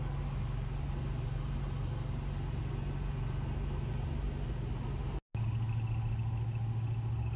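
Car engine and road noise heard from inside the cabin while driving, a steady low drone. It drops out for an instant about five and a half seconds in, where the footage is cut, then carries on the same.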